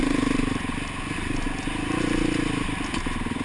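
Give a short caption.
Dirt bike engine revving up and easing off with the throttle, rising and falling several times, with a few sharp knocks and clatter from the bike over the trail.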